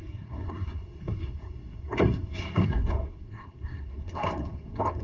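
A metal drink can set down on a wooden tabletop with one sharp knock about two seconds in, followed by soft rustling and light clicks of food being picked out of a bowl.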